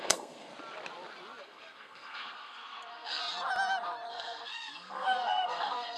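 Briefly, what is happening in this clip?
A large flock of greylag geese honking overhead.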